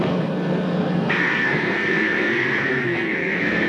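A car driving, heard from inside the cabin: a steady engine and road noise. About a second in, a steady high-pitched tone joins it and holds.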